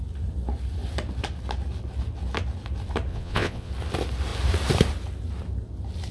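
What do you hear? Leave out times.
German Shepherd biting and tearing at bubble wrap: plastic crinkling and rustling, broken by sharp pops of bubbles bursting at irregular intervals.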